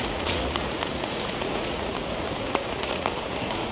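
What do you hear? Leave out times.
Steady rain falling.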